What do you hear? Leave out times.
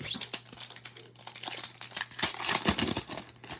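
Foil wrappers of Panini Prizm trading-card packs being handled and torn open, crinkling and crackling in irregular bursts, with a faint steady low hum underneath.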